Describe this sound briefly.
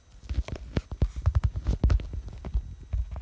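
Handling and movement noise.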